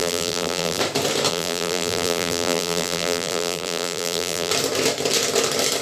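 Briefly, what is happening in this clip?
Popcorn kernels popping in a gas-fired popcorn machine's kettle, a dense crackle of pops over a steady machine hum.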